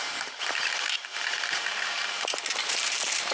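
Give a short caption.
Small metal clicks and scrapes of a screwdriver working the screws of a broken plastic fairlead ring on a stainless stanchion base, a run of quick irregular ticks.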